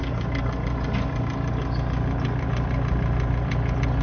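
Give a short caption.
Cornelius ice machine water pump running with a steady hum and light irregular ticking: the pump is struggling and on its way out.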